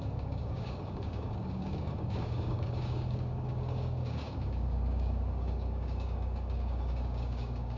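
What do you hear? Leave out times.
Cabin sound of an MAN A95 double-decker bus under way.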